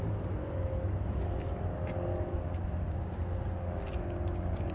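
Toyota GR86's 2.4-litre flat-four engine idling with a steady low hum.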